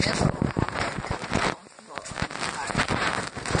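Phone being handled and set down, giving irregular clicks, knocks and rubbing against its microphone, with a brief lull about two seconds in.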